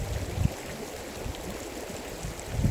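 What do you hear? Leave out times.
Steady rushing noise of a running stream.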